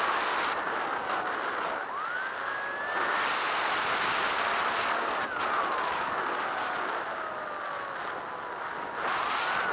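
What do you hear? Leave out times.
Air rushing past a Bixler foam model plane's onboard camera, with the whine of its electric pusher motor and propeller sliding up and down in pitch as the throttle changes.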